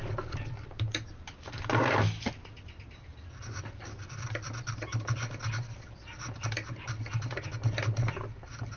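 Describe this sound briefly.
Steel chisel paring across the wood of a tenon by hand, with repeated scraping strokes as shavings come off.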